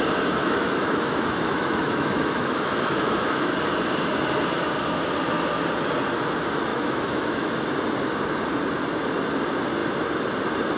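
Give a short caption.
Daegu Metro Line 2 train running through a tunnel, heard from inside the leading car: a steady rumble of wheels on rail.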